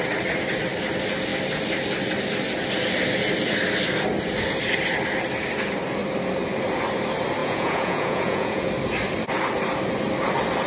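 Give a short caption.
A pet grooming dryer blowing a steady rush of air from a handheld nozzle.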